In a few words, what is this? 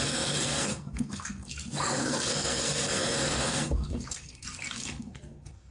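faucet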